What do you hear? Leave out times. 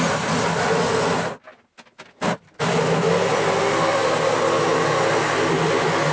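An old electric jigsaw cutting through OSB board, its motor and blade labouring through the cut. The sawing runs in stretches, cut off abruptly half a dozen times.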